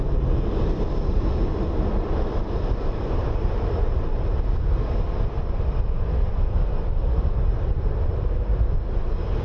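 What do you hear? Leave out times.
Boeing 737-800's CFM56-7B turbofan engines running at taxi power as the airliner taxis and turns: a steady jet rush with a thin high whine on top.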